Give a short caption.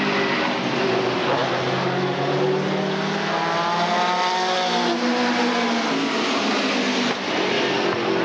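A pack of super stock race cars running at racing speed on a short oval track. The engine note swells and rises in pitch.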